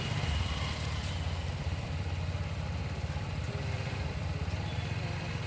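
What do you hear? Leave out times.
Motorcycle engines running at low speed in slow street traffic, a steady low rumble.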